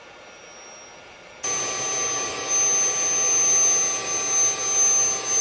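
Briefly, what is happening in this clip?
An air mattress's electric air pump inflating it.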